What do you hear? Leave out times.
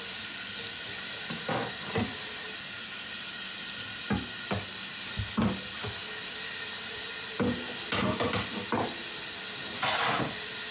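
Kitchen sink tap running as a wooden cutting board is rinsed under it, with a dozen or so short knocks and clatters as it is handled in the sink.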